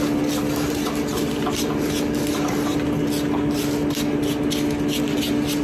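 Stiff chip brush scratching over a painted concrete statue in quick, faint dry-brush strokes, laying light gray paint onto the raised detail, over a steady low hum.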